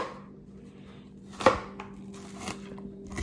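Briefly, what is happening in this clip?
Chef's knife chopping onions on a plastic cutting board.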